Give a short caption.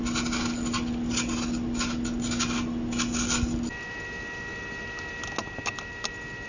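Kitchen knife paring the skin off an apple: a run of short, crisp cutting and scraping strokes over a steady low hum.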